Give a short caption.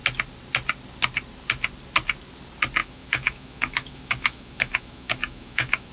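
Mechanical keyboard with Outemu Silent Yellow Jade silent tactile switches, MT3-profile PBT keycaps, an FR4 plate and an aluminum case. First comes fast continuous typing.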